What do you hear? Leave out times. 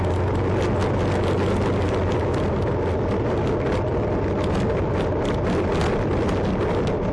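Motorcycle engine running steadily under way close to the microphone, with wind buffeting the microphone and scattered knocks from riding over a rough gravel road.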